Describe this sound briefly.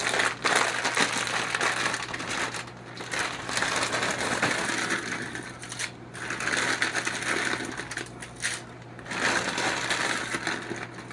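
Plastic bag of dry ribbon noodles crinkling and rustling as it is handled and shaken out over a pot, in bursts that come and go.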